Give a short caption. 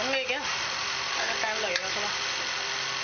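A voice in short separate phrases or calls, some with wavering pitch, over a steady low hum.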